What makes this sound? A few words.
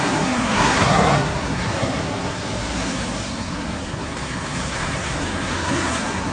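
motorcycle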